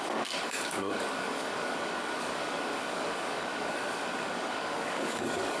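Sharp plastic knocks and clicks as the opened Turnigy 9X transmitter's plastic case is handled: the loudest comes just after the start, with lighter ones around a second in and again shortly before the end. In between there is a steady low hiss of room noise.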